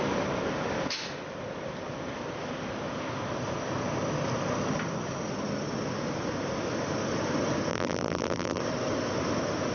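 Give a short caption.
Steady mechanical drone of idling semi-truck diesel engines.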